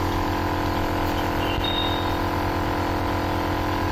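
Omron NE-C302 compressor nebulizer running: a steady mechanical hum from its air compressor, with one light click a little under two seconds in.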